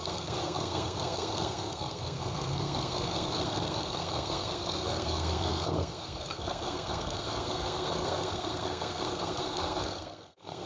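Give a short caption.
Electric sewing machine running steadily as it stitches straight lines along cloth, with a light rattle.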